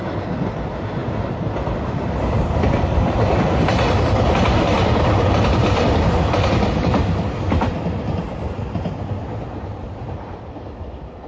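JR Shikoku 2700 series diesel limited express train passing close by. The noise builds to a peak with a run of clickety-clack wheel clicks over the rail joints about three and a half to seven and a half seconds in, then fades as the train moves away.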